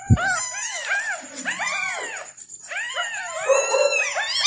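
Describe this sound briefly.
Newborn kittens mewing during bottle-feeding: high-pitched cries that rise and fall in pitch, coming one after another with hardly a pause. Several dull bumps are heard among the cries.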